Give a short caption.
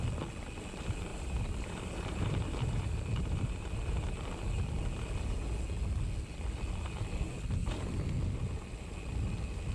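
Wind buffeting the camera microphone and a mountain bike's tyres rumbling over rocky dirt trail, with scattered clicks and knocks from the bike.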